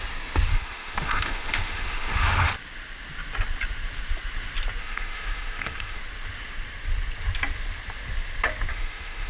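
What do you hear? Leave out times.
Whitewater rushing through a rocky creek rapid, heard close up from a kayaker's mounted camera with water splashing over the housing. A few sharp knocks and splashes stand out from the steady rush.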